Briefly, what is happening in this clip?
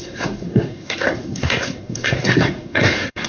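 A fork mashing bananas in a plastic mixing bowl.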